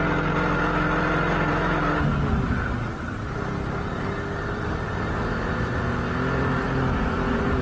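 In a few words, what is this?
snowmobile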